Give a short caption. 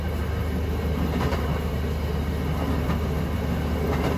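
Railroad speeder (track motorcar) running along the rails: a steady low engine drone, with the wheels clicking over rail joints now and then.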